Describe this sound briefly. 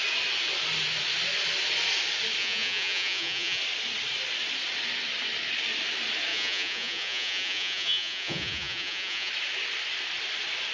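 Rain falling on a wet city street, a steady even hiss.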